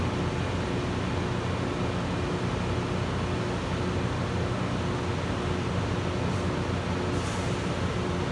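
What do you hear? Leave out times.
Loram rail grinder's diesel power units running steadily while the train stands still: a constant drone with a steady low hum.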